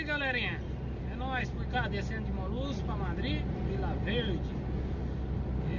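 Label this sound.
truck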